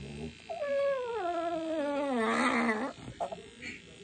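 Maltese-mix dog giving one long howling whine about a second in, sliding down in pitch over about two seconds, after a short low grumble. It is an aggrieved complaint at being held belly-up while its paw-pad fur is trimmed.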